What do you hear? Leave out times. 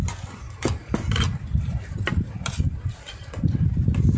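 Spoons and forks clinking and tapping on plates during a meal: about ten sharp, scattered taps over a low rumble.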